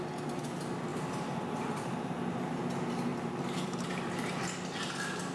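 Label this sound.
machine tool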